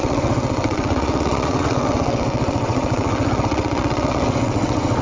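Kawasaki KLR650's single-cylinder four-stroke engine running steadily with an even pulse as the bike rides along a dirt trail.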